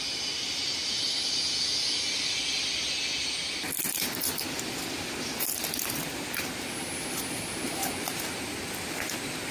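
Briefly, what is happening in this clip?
A run of sharp, irregular clicks and knocks from hand work, over a steady high insect buzz.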